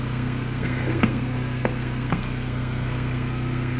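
A goat nibbling and snapping twigs off evergreen branches: three short sharp snaps about a second, two seconds and two and a half seconds in, over a steady low hum.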